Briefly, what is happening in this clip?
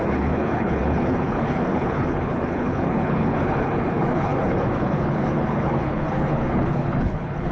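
Diesel engine of a Mitsubishi Fuso PDG-AA273KAN city bus running steadily as the bus drives along, with road noise.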